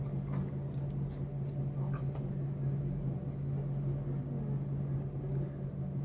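A steady low hum, with a few faint clicks and light scratching sounds.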